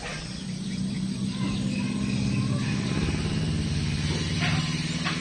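A motor engine humming steadily, growing louder through the middle and easing off near the end.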